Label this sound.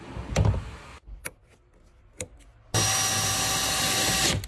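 cordless drill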